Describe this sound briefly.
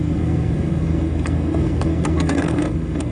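Small metal parts and tools clicking and clinking on a workbench as a transfer case actuator is handled and greased.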